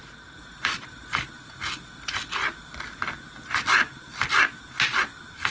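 Kitchen knife chopping a peeled tomato on a cutting board: short sharp knocks of the blade meeting the board, about two a second, starting about half a second in.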